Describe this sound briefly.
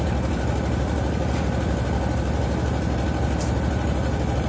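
Consul CWE13AB 13 kg top-load washing machine spinning its basket in the spin stage: a steady motor hum with a low drone.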